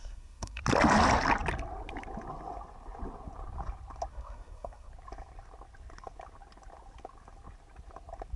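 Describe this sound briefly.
Sea water heard through a waterproof camera housing taken on a breath-hold dive.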